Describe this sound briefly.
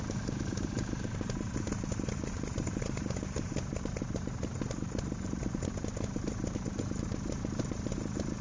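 Trials motorcycle's single-cylinder engine idling steadily with an even, rapid putter.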